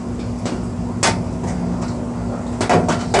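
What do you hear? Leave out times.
Scattered raindrops tapping on a roof: about five sharp taps at irregular intervals, with fainter ones between, over a steady low hum.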